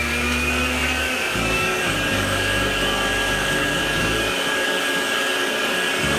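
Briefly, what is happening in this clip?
Electric stand mixer beating butter and brown sugar into a cream. The motor whine rises as it is switched on, runs steadily.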